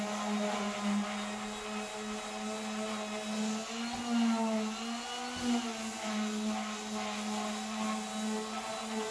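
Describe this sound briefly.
Handheld electric sander running against a wooden board. Its motor hum is steady, with the pitch wavering slightly now and then as it is pushed along the wood.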